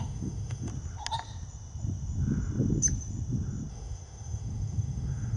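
Penned pheasants calling: a few short calls over a steady high insect trill.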